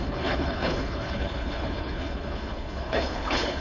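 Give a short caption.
Russian Railways passenger coaches rolling away along the platform, their wheels clicking over rail joints in quick pairs as each bogie crosses.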